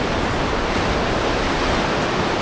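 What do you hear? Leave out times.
Wind and lapping seawater at a harbour breakwater.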